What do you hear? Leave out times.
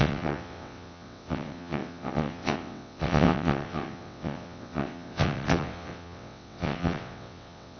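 Aerial fireworks shells bursting overhead in a rapid series of sharp bangs, many coming in close clusters.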